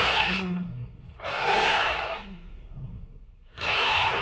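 Elephants trumpeting: three harsh, brassy calls, each about a second long, spaced about two seconds apart, the first already under way.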